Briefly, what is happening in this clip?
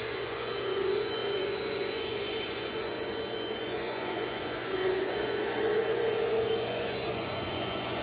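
Dirt Devil Dynamite upright vacuum cleaner running steadily on carpet, its motor whine wavering slightly in pitch as it is pushed back and forth.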